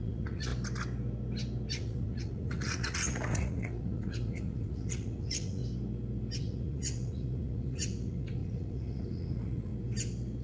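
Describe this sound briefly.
Small birds chirping with many short, quick chirps while feeding on a window ledge, over a steady low hum.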